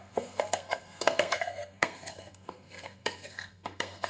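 A spoon clinking and scraping against a grinder jar and pan in irregular clicks and knocks, as wet ground water chestnut paste is emptied into hot ghee.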